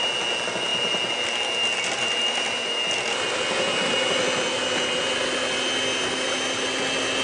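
Electric hand mixer running steadily with a high whine, its beaters churning flour into creamed butter and sugar for cookie dough.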